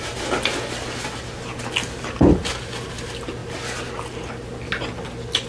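Close-miked chewing of fried seafood, with small wet smacks and mouth clicks, and one dull low thump about two seconds in.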